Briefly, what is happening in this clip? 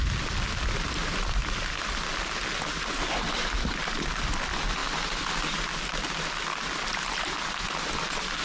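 Steady rain falling, an even hiss with many separate drop ticks.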